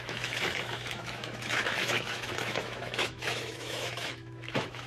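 Paper crinkling and tearing in a rapid string of crackles as a wrapped gift is opened by hand.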